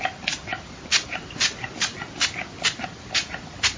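Pump bottle of makeup setting spray spritzing onto the face: about eight short sprays in quick succession, roughly two a second.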